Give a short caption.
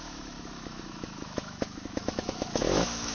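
Scorpa trials motorcycle engine running at low revs under the rider, with short throttle blips.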